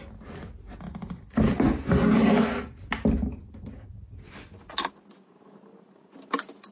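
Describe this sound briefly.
Handling noise from a Trend T14 router and its plug-in switch connector: a string of light plastic clicks and knocks as the plug is fitted and the router is turned over.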